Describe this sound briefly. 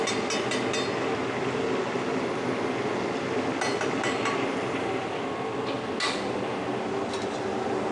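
Metal ladle or strainer clattering and tapping against a large wok as fried chilies are scooped out of hot oil.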